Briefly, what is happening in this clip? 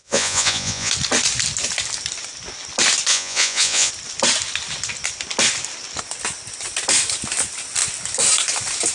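Tree branches and leaves rustling, with many sharp twig-like cracks, as a person climbs through a tree canopy.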